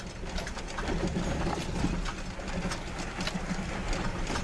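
Jeep engine running at low speed, heard from inside the cab, with frequent short rattles and knocks as the vehicle jolts over sand and rock.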